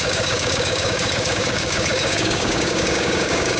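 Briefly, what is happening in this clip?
Honda GX single-cylinder engine on a tree baler, pull-started and catching at once.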